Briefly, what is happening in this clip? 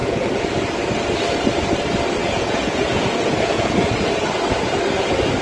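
Steady machine noise running evenly throughout, with no clear rhythm or pitch.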